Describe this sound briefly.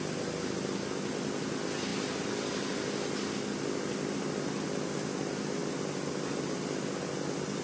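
A small engine running steadily at a constant speed, with no revving.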